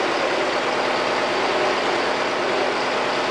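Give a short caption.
John Deere 410 backhoe's engine running steadily while its hydraulics move the boom and bucket, with a few short metal knocks along the way.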